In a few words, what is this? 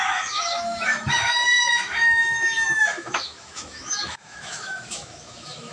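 rooster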